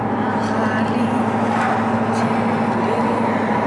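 Steady engine hum and tyre noise inside the cabin of a moving car.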